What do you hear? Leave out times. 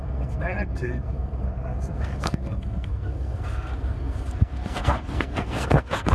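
Steady low hum of an idling semi truck, heard from inside the sleeper cab.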